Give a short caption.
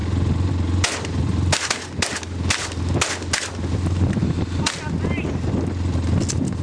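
A vehicle engine running steadily.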